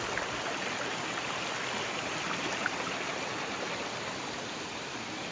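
Shallow rocky river running over stones: a steady babble of water.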